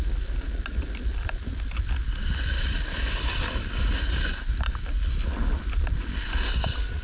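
Snowboard sliding and scraping over snow, the hiss swelling in waves, with wind rumbling on the microphone. Sharp click-clack sounds come through several times, the loudest about four and a half seconds in.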